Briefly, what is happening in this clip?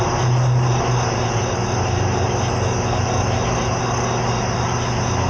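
Chorus of night insects trilling steadily in a high, continuous pulsing drone.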